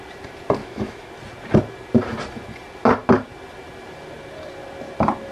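Tarot cards and card piles being set down and tapped on a cloth-covered table: a string of about seven short knocks, the loudest a quick pair about three seconds in.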